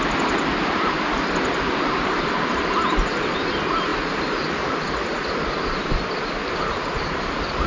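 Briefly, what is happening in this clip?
Steady rush of flowing water with insects chirping in a regular high pulse.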